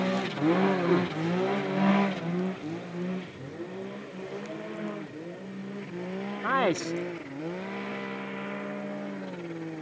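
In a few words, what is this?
snowmobile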